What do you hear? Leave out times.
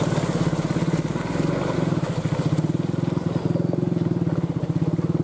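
Mitsubishi Canter truck's diesel engine pulling steadily at low speed under a full load of oil-palm fruit bunches, a fast even throb.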